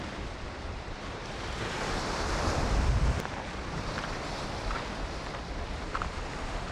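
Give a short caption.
Sea waves washing and splashing against a rock jetty, with wind buffeting the microphone.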